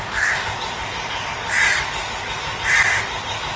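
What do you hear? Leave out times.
Crows cawing.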